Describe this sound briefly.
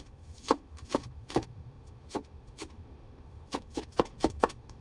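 Large kitchen knife dicing an onion on a bamboo cutting board.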